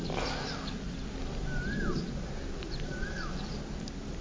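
A bird calling: three short whistled notes, each rising and then dropping, about a second and a half apart, over a faint outdoor background.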